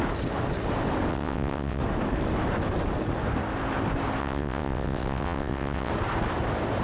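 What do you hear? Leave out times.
Dirt bike engine running at speed.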